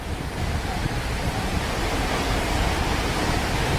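Rushing water of the Hatzbani stream running over rocky rapids: a steady, loud rush of white water. It cuts in abruptly just after a brief drop-out at the start.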